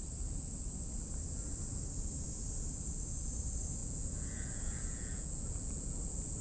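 Steady high-pitched drone with a low rumble of wind on the microphone; a faint brief sound about four and a half seconds in.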